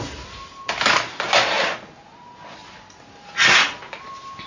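A curtain being drawn shut: three short swishes, the loudest about three and a half seconds in.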